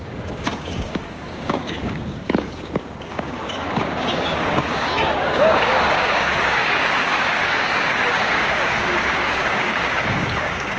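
Several sharp tennis ball strikes from racquets during a serve-and-volley point, then stadium crowd applause and cheering that builds about three and a half seconds in and fades near the end.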